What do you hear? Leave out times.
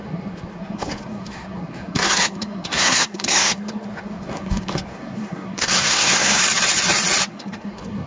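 Wire-feed welder laying short welds.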